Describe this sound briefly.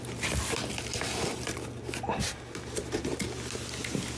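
Cardboard box and packaging being handled by hand.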